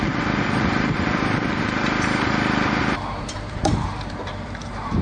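Construction-site machinery running with a steady engine-like drone, which stops abruptly about three seconds in. A few sharp clicks and knocks follow over quieter site noise, and a low rumble returns near the end.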